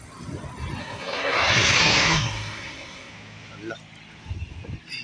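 A vehicle passing close by: a rushing noise that swells and fades over about two seconds. Under it is the low, steady running of the motorcycle being ridden.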